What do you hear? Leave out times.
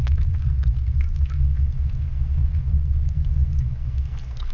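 Canoe paddle strokes.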